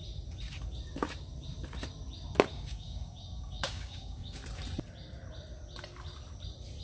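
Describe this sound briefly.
Birds chirping repeatedly over a steady high hum of insects, with a few sharp clicks.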